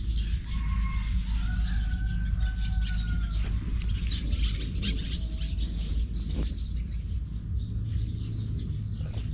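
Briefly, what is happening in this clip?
Outdoor garden ambience: distant birds calling over a steady low rumble, with a few sharp clicks.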